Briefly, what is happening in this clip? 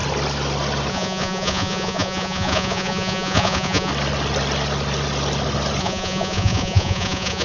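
Water rushing and splashing along the hull of a sailing yacht under way, with a steady low hum underneath.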